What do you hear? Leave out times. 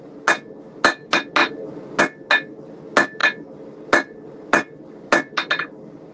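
Blacksmith's 3-pound German pattern cross peen hammer striking hot S7 tool steel on an anvil.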